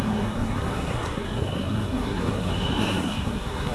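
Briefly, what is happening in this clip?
Kawasaki Versys-X 250's parallel-twin engine running at a steady cruise.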